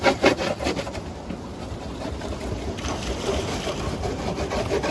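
A bar of surf wax rubbed back and forth on a surfboard deck in quick strokes, about five a second. The strokes fade after the first second and come back fainter near the end, over a steady low rumble from the boat.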